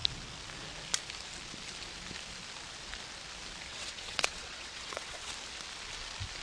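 Thunderstorm rain falling steadily, a continuous hiss with scattered sharp ticks.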